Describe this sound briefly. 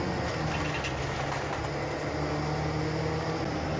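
Bus engine running steadily with road noise, heard from inside the cabin while under way.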